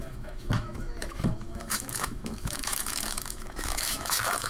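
Foil wrapper of a 2014 Upper Deck SP Authentic Football pack crinkling and tearing as it is ripped open by hand. A few sharp clicks of cards being handled come first, and the crinkling is loudest near the end.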